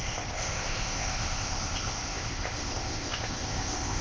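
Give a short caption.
Lada Niva 4x4's engine running steadily at low revs, a low rumble, as the car creeps down a steep dirt slope.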